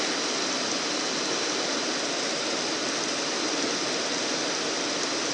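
River water flowing: a steady, even rush with no separate events.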